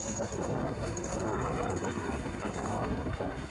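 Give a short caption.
City buses passing close in street traffic.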